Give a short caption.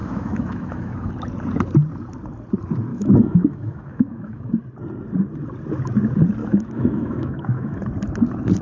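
Muffled underwater sound from a microphone held under water: bubbles gurgling and water churning in irregular low swells, with only faint traces of higher sounds.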